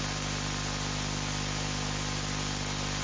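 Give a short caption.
Steady static hiss with a constant low electrical hum, unchanging throughout, with no other sound standing out.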